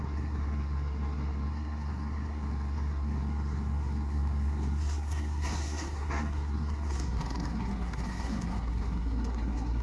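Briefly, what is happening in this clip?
Diesel engines of a Hyundai wheeled hydraulic excavator and a farm tractor running steadily. Several bursts of clatter come as the excavator bucket dumps soil and stones into the steel trolley.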